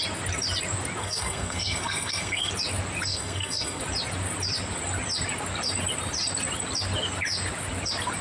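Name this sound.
bird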